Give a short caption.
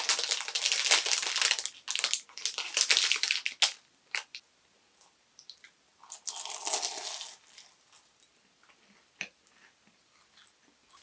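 A steady hum with a couple of light clicks of metal tongs on a perforated baking tray.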